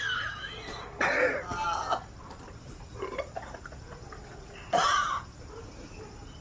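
A man coughing and gagging, close to vomiting, after gulping lemon juice in an eating challenge. It comes in a few short bouts, the loudest about five seconds in.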